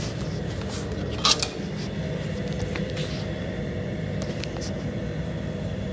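Steady low background hum in a metal shop, with one sharp click about a second in and a few faint ticks.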